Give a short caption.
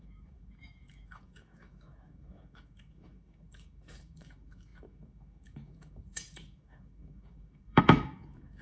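Close-up mouth sounds of eating fried plantain and fried egg by hand: soft chewing, lip smacks and finger-licking, with scattered short clicks.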